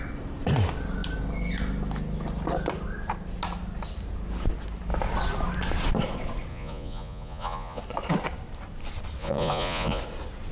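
Handling noise from bare amplifier circuit boards and their wiring: irregular knocks and clicks as a board is lifted, turned and set down. A faint low hum runs through the first half, and there is a brief rustle near the end.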